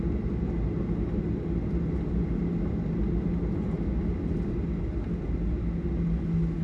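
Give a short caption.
Steady cabin noise inside a Boeing 737-800 airliner: the low rumble of its CFM56-7B turbofan engines and airflow.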